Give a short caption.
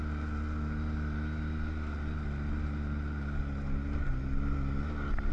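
ATV engine running at a steady speed, heard from a camera mounted on the quad.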